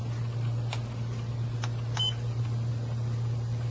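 Steady low hum, with a couple of faint clicks about one and two seconds in and a short high beep just after two seconds: the start beep of the ART-L5 LED dental curing light as it is switched on.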